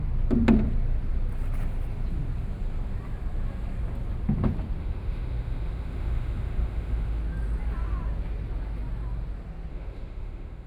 Next to the pier, Through a variety of small factories, Into the Fish Market, Traffic Sound, Hot weather
Suao Township, Yilan County, Taiwan